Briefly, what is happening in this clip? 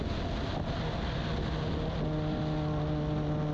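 Archive Motor AM60's buzzy 125cc single-cylinder engine running while riding, its pitch rising and falling with speed and gear changes.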